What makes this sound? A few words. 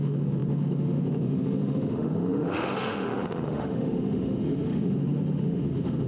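truck engine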